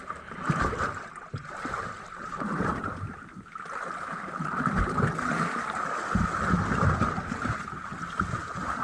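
Water lapping and slapping against a small boat's hull, with scattered low thumps, over a steady hiss of wind and sea.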